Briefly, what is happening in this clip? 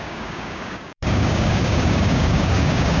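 Pailón del Diablo waterfall.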